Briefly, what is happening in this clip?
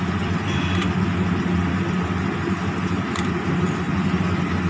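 Steady low mechanical hum, like a motor or fan running, with a few faint light clicks.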